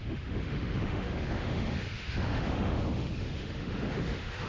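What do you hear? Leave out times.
Wind buffeting the microphone outdoors: a heavy, uneven low rumble that swells and dips in gusts.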